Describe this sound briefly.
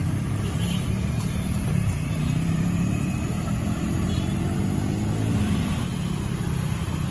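Street traffic: motor scooters and cars driving past with a steady engine rumble.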